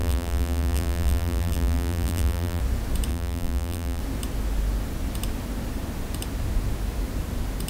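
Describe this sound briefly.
Computer mouse clicking.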